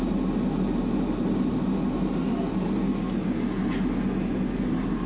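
Docklands Light Railway train running, heard from inside the car: a steady rumble of wheels and motors, with a brief high hiss about two seconds in and a few sharp clicks a little later as the wheels cross the points.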